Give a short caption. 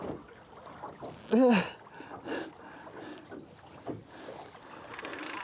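Water lapping at a small boat's hull, with faint clicks of rod and reel handling while a hooked fish is played.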